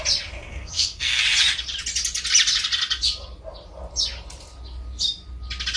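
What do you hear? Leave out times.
A flock of azure-winged magpies calling: a continuous string of short rasping calls, one after another with only brief gaps.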